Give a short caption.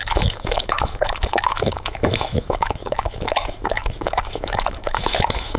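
A dog eating wet food from a bowl: continuous wet smacking and chewing with grunts, many irregular small clicks and squelches.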